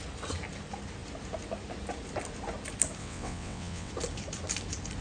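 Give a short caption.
A guinea pig crunching fresh lettuce: an irregular run of soft, crisp clicks, faint throughout.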